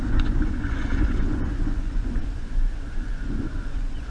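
Steady wind noise on the microphone with water lapping and splashing around a kayak as a hooked striped bass is reeled alongside, the fish splashing at the surface near the end.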